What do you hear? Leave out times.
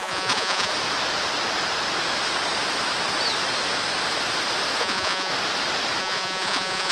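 Loud, steady rush of a rocky mountain stream.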